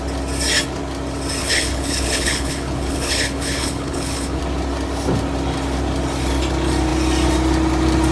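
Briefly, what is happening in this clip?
Motor-driven wood lathe running with a steady hum while a hand-held chisel cuts into a spinning wooden cot leg, giving uneven scraping as shavings come off.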